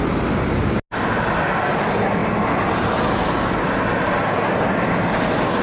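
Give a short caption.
Fire tanker siren on a slow wail, rising and falling in long sweeps, over steady road traffic noise.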